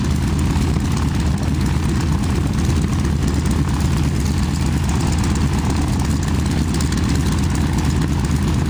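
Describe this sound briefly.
Air Tractor crop-duster's engine idling steadily on the ground before take-off, a constant low-pitched drone that does not change.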